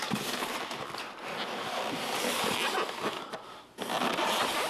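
Stiff black foam packing halves rubbing and scraping against each other and the boxed unit as they are pried apart. A continuous rough scraping with a few light knocks, easing off briefly just before the end.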